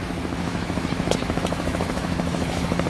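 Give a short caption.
Helicopter: a steady engine drone with a rapid rotor beat, growing gradually louder.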